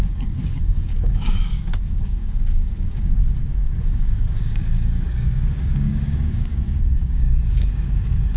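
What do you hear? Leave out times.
Car cabin noise while driving: steady low engine and tyre rumble.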